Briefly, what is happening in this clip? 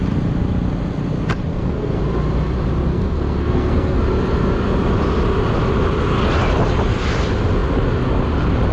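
Small motorcycle engine running steadily at road speed, heard from the rider's seat together with road noise.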